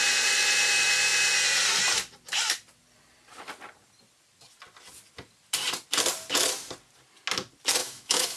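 Power drill running steadily for about two seconds with a motor whine, then, after a pause, driven in several short bursts of a fraction of a second each near the end.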